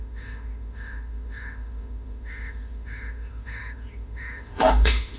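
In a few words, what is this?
air rifle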